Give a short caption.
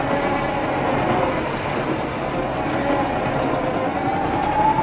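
Cat bulldozer's diesel engine and drivetrain running under working load, heard from inside the cab.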